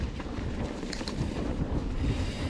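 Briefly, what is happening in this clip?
Trek Roscoe 9 hardtail mountain bike rolling fast over dirt singletrack: continuous tyre rumble on the trail with the frame and parts rattling over bumps, and wind buffeting the microphone.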